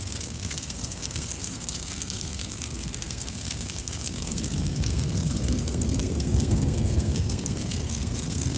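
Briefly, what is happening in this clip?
Heavy thunderstorm rain pouring steadily onto pavement and a wet street.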